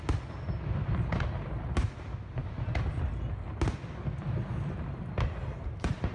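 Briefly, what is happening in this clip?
Fireworks display: about a dozen sharp bangs of firework shells bursting at irregular intervals, some in quick pairs, over a steady low rumble.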